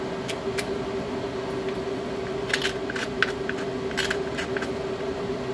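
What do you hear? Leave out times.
Hammerstone tapping the edge of a stone biface during knapping.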